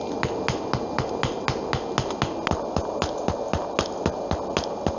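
A tarp stake being driven in by hand: a rapid, even run of sharp knocks, about four a second, starting half a second in, about twenty strikes in all.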